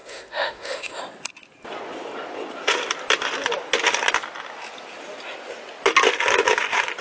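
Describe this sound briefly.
Small snail shells clinking and rattling against each other and the inside of a metal pot as a hand stirs and picks through them in shallow water.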